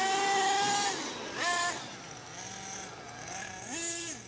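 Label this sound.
RC car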